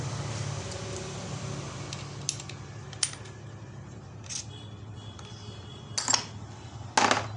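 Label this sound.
drill handle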